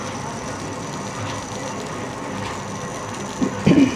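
Steady hiss with a rattling crackle from the speakers of an old 21-inch Samsung CRT television, running on its newly fitted universal main board while its sound output is tested.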